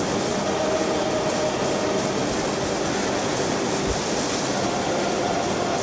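Steady rushing roar of a wide, low river waterfall pouring over a rock ledge, with moving river water around the kayak.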